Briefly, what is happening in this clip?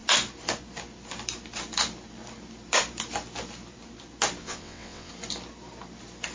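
Plastic blister packaging of a two-tube JB Weld epoxy being handled and worked open by hand.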